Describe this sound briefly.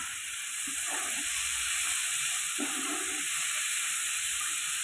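Oil sizzling in a wok as shelled mussel meat goes into frying chillies, garlic and shallots and is stirred.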